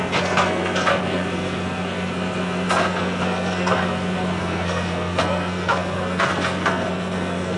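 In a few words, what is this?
wheel loader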